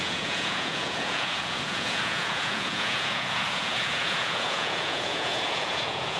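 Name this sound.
jet engine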